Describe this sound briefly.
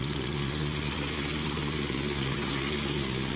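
Light helicopter running on the ground with its rotor turning.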